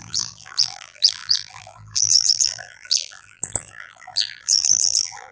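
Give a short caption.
Caged male kolibri ninja (Van Hasselt's sunbird) singing: rapid, high, thin chirps and short buzzy trills in quick bursts, with brief pauses between phrases.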